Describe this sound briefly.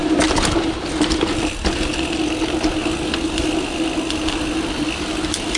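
Mountain bike rolling fast along a dirt singletrack: steady tyre and drivetrain hum with the rattle of the bike over the ground, broken by several sharp knocks from bumps.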